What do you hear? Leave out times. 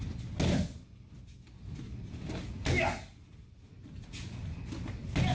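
Kicks landing on a handheld kicking shield.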